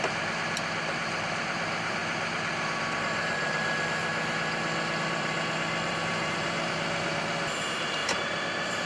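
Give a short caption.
Truck engine idling steadily.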